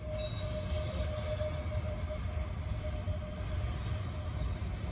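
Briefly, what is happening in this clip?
Freight train cars rolling across a rail viaduct: a steady low rumble of wheels on rail with squealing wheels.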